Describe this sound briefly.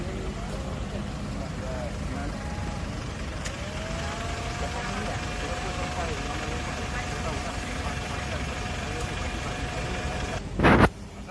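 Road traffic and idling car engines with faint voices in the background.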